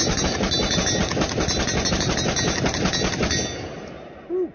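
Zastava ZPAP M70 7.62×39 AK-pattern rifle fired rapidly in semi-auto, several shots a second, with the string ending about three and a half seconds in. The last round locks the bolt open on the empty magazine, and the report fades out after it.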